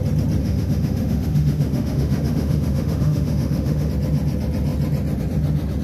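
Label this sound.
engine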